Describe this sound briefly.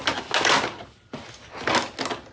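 Toy monster trucks clicking and knocking against a plastic track set as they are handled and set in place: a run of irregular clatters.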